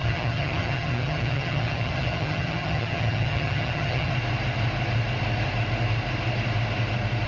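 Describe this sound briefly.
1956 Chevrolet Corvette's 265 cubic-inch V8 idling steadily.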